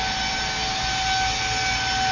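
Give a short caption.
Makita cordless power head with blower attachment running at a steady full speed: a high, even fan whine over the rush of air from the nozzle.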